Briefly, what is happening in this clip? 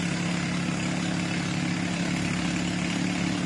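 Truck-mounted water well drilling rig running steadily while drilling: diesel engine and air compressor running, with a steady hiss of air blowing dust out of the borehole.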